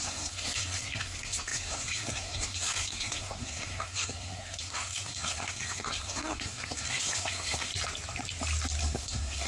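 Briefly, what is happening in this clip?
Three-week-old Basset Hound puppies lapping and slurping soft puppy mush from a stainless steel saucer feeder: an uneven run of smacking clicks from several mouths at once.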